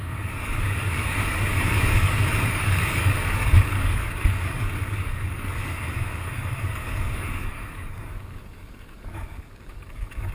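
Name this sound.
mountain bike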